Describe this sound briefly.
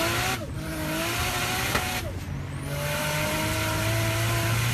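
2JZ straight-six in a swapped Nissan, heard inside the cabin, pulling hard through several gears: its note climbs and drops off sharply at each upshift. After a brief gap, an engine revs up and breaks into a rapid run of sharp pops and bangs from the exhaust.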